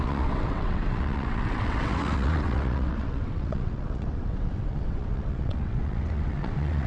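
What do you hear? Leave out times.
Street traffic.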